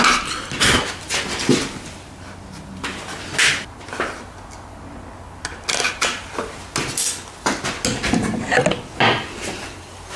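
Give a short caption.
Bench chisel paring a notch in hardwood by hand.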